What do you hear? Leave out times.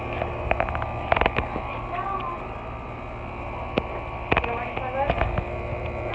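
Handling noise from a hand-held recording device: scattered knocks and bumps.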